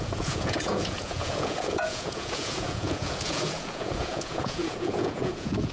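Camouflage netting rustling and scraping as it is handled, with irregular clicks and a few sharper knocks, the loudest about a half and one and a half seconds in.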